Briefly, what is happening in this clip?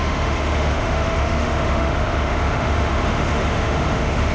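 The twin 3.6-litre four-cylinder Fordson Power Major diesel engines of a 1963 Doe Triple D articulated tractor, running steadily.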